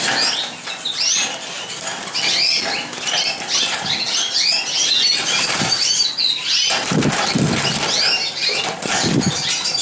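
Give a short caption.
Small cage birds fluttering and flapping their wings in a wire cage.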